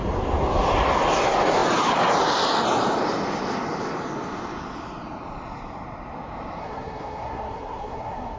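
Radio-controlled model jet's turbine engine at takeoff power, a rushing roar with a high whistle that grows louder as the jet rolls past and lifts off, then fades steadily as it climbs away.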